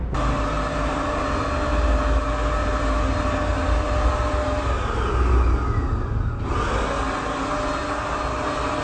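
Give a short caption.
Handheld electric paint spray gun running while spraying paint.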